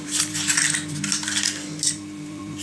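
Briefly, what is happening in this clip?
Hands handling a Kinder Surprise egg's plastic capsule and the small toy pieces inside.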